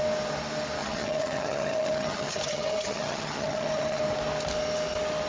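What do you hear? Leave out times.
Kenmore Intuition upright vacuum with a direct-drive beltless brushroll running steadily with a high, even whine, pushed over wooden deck boards and a doormat. A few short, sharp clicks come through now and then.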